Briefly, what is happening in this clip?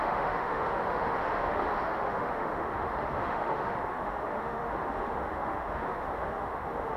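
Wind rushing over the microphone in paraglider flight: a steady, even rushing noise.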